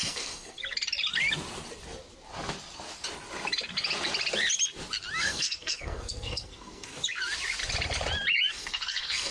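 Pet budgerigars chirping and warbling in quick, wavy bursts that come and go in clusters, with a low flutter of wings about five and a half seconds in.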